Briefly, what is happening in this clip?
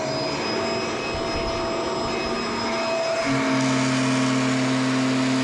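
Handheld vacuum cleaner running steadily.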